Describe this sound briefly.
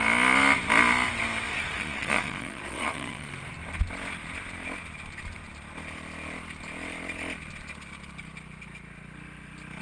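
Dirt bike engine being ridden, revving hard and easing off in waves.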